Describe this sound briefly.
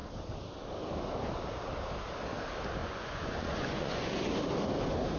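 Ocean surf washing onto the beach in a steady rush, with wind buffeting the microphone.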